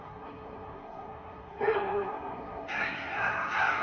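MARTA rapid-transit train arriving at an underground station: one short horn blast just before the midpoint, then the noise of the approaching train rising in the last second or so.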